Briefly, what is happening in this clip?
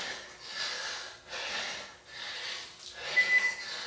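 A man breathing hard with exertion during push-ups.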